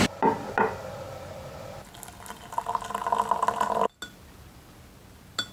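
Two sharp clicks, then water poured from a kettle into a ceramic mug: a trickling, splashing fill that builds from about two seconds in and cuts off abruptly about four seconds in.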